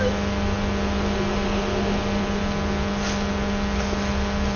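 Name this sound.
mains hum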